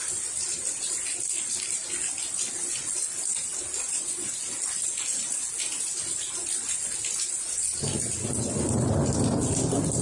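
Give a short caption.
Steady rain hissing and pattering.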